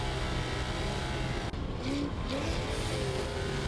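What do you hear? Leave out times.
Off-road sand car's engine running hard through the dunes, its pitch rising and falling as the throttle changes, over a steady rush of wind and tyre noise on sand.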